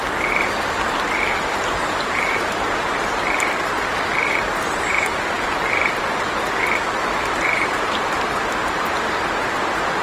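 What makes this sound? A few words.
frog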